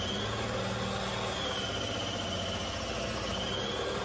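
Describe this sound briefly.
Cordless drill running steadily with a 35 mm hinge-boring bit, cutting a concealed-hinge cup hole into a wooden wardrobe door.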